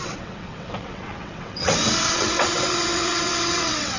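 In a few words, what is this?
cordless drill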